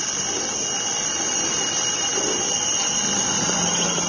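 Steady, high-pitched insect chorus in tropical forest, holding two unbroken high tones.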